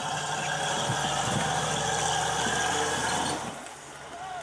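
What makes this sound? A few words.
engine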